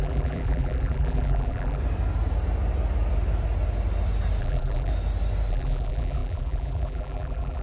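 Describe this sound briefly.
A train rolling past with a loud, steady low rumble and a thin, high, steady squeal from its wheels on the rails.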